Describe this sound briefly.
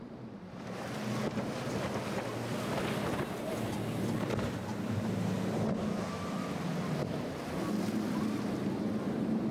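Twin 300 hp outboard engines running hard through rough inlet waves, with rushing water and spray over wind noise on the microphone. First a Yellowfin's twin Mercury 300s.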